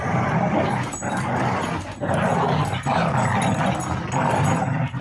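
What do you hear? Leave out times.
Two dogs, a terrier mix and a pit bull, growling continuously in play as they tug and shake a rope toy between them. The growling rises and falls in uneven surges, with sharper spikes here and there.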